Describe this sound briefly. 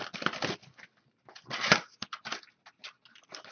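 Baseball card hobby box being unwrapped and its packs handled: plastic wrapping tearing and crinkling.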